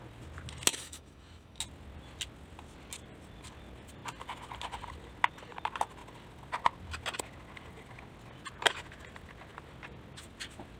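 Hard plastic parts of a toy RC stunt car being handled and turned over in the hands: irregular small clicks, taps and light rattles, with a few sharper knocks.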